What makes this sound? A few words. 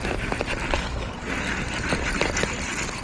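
fishing reel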